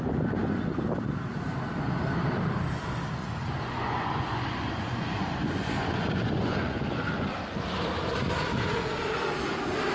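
Boeing 737-800 airliner's CFM56 jet engines passing low overhead on landing approach, gear down: a loud, steady jet rumble with a faint wavering whine above it.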